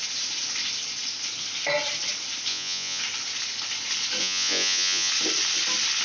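Chopped onion sizzling in hot oil in a nonstick kadai, with a steady hiss as it is stirred with a wooden spatula. A single sharp knock about one and a half seconds in.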